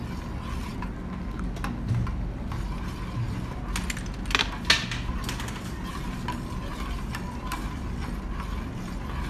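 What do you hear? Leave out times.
Metal spoon stirring and scraping against a stainless steel pan of hot milk just split with lemon juice into curds and whey, with irregular clinks.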